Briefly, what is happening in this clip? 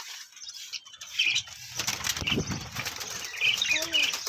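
Budgerigars chirping and fluttering their wings as they are misted from a hand-held spray bottle, with short rushes of noisy flapping at a few points.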